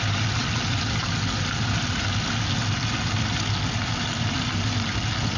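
Food deep-frying in a saucepan of hot oil: a steady sizzle and bubbling, with a low steady hum underneath.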